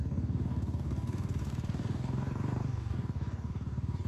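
Motorcycle engine running close by, a loud steady rapid throb of firing pulses, with a small shift in its note about two to three seconds in.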